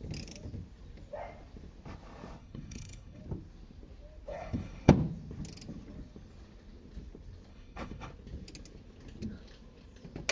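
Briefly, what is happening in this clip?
Socket ratchet clicking, with metal scraping and knocking from a homemade tool as it turns a fuel pump lock ring tight on the fuel tank.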